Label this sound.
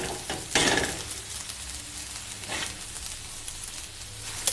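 spatula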